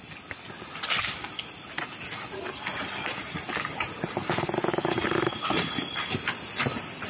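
Crickets chirring steadily, with scattered light clicks and rustles and one sharper click about half a second in.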